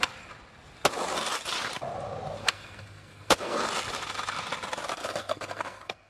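Skateboard wheels rolling on asphalt, broken by four sharp clacks of the board popping and landing, the loudest about a second in and about three and a half seconds in. The rolling cuts off suddenly near the end.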